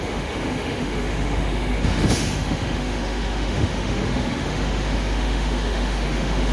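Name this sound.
train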